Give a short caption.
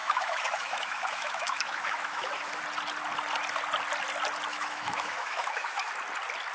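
River water running and babbling steadily.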